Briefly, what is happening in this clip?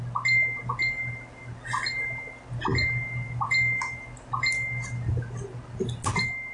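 A mobile phone chiming over and over with incoming message notifications.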